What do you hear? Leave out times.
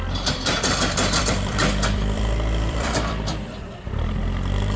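JCB 4CX backhoe loader's diesel engine working under load, its pitch rising and falling with the throttle.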